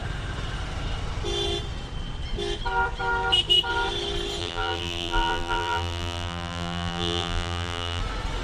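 Vehicle horns honking in city traffic: a string of short toots at two or more different pitches, thickest in the middle, over the steady low rumble of a motorcycle riding along.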